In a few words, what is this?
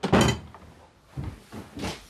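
door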